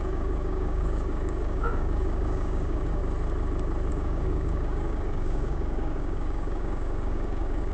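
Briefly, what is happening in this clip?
A steady low rumble like an engine idling, unchanging in loudness, with faint light ticks now and then.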